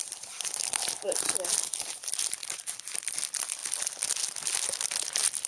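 Plastic wrapping of a comic pack crinkling and crackling continuously as it is handled and pulled open.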